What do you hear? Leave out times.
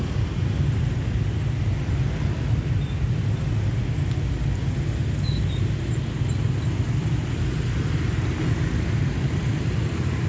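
Dense stream of motorbikes and scooters pulling away together, a steady rumble of many small engines.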